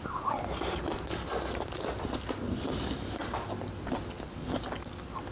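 Close-miked eating of gnocchi in tomato sauce: wet chewing with many short mouth clicks and smacks.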